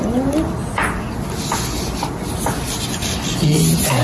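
Crayon rubbing and scratching on paper laid on a wooden table, with a sharp tap about a second in and a few lighter ticks. A child's high, sliding vocal sound at the start and a low voiced sound near the end.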